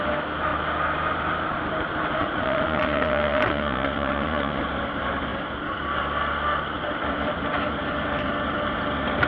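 Farm tractor engine running steadily while the tractor drives along a road, with a sharp click near the end.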